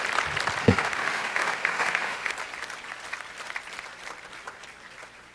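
Audience applauding, the clapping dying away gradually over the few seconds, with a single low thump about half a second in.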